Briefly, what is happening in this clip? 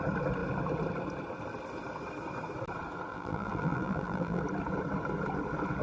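Scuba diver breathing through a regulator underwater.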